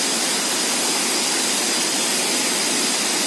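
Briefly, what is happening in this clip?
Steady rushing of river water, an even hiss with no separate events.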